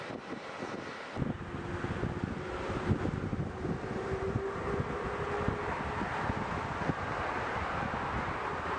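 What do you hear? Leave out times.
Jet airliner landing, in three cut-together clips. First an Airbus A380's engines give a steady rush with faint whining tones.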